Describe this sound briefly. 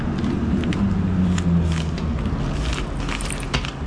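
Padded paper mailing envelope being handled and pressed on a glass counter: scattered crinkles, rustles and small clicks.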